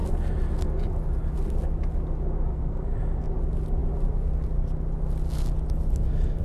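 Outdoor low rumble of wind buffeting the microphone, uneven in strength, with a steady low hum underneath and a few faint clicks.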